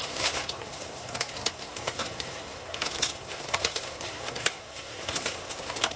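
Northern tamandua clawing and tearing at a termite nest: irregular crackling, scratching and snapping of the nest material, with one sharper snap about four and a half seconds in.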